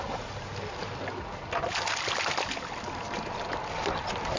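Water splashing beside a slowly trolling boat as a live bonita is released at the surface next to the hull, with a burst of splashes about two seconds in and a couple more near the end, over a low steady hum.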